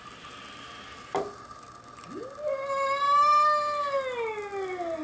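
A single sharp knock, then a cat's long cry of about three seconds that rises quickly at the start, holds, and slides down in pitch at the end.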